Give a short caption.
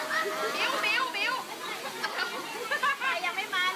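A crowd of young children chattering all at once, a loud, continuous hubbub of overlapping voices with no pauses.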